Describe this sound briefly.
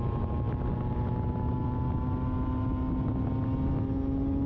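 Honda NSR 125's single-cylinder two-stroke engine running under way, its note climbing slowly and dropping back several times, with wind rushing over the microphone.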